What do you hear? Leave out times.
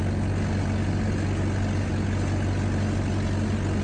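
Diesel engine of a trailer refrigeration unit running steadily with a deep, even hum.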